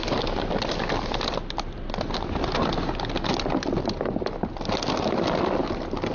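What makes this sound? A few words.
plastic bag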